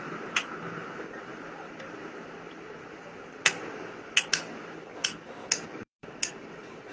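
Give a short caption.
A dozen or so sharp, irregular taps and clicks over a steady background hiss.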